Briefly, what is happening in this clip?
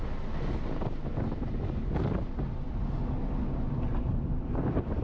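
Heavy wind buffeting on the microphone over an Audi RS3's turbocharged 2.5-litre five-cylinder at full throttle on track.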